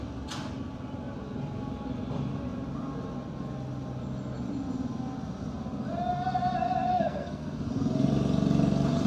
Soundscapes > Urban
Calle Francisco Morrobel. street sounds in the Dominican Republic. Luperon
This is a short recording of the street sounds in Luperon D.R
street, field-recording, street-noise, human